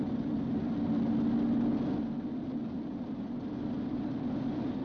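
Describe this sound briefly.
The four Wright R-3350 radial engines of a B-29 Superfortress running up as the throttles open to full military power for takeoff.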